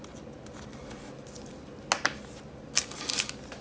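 A pen scratching faintly as it writes on a paper sticky note, then a few sharp clicks and light plastic rattling as a pen refill in its plastic packaging is picked up and handled.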